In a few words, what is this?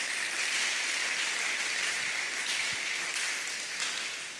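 applause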